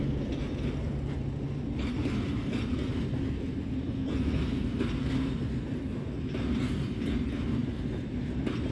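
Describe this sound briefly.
Two class 060-DA diesel-electric locomotives with Sulzer 12LDA28 engines pass close by.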